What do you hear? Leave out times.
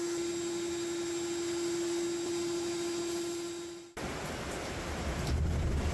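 Shop vac running with a steady whine, vacuuming up the oil that soaked the mower engine's spark plug.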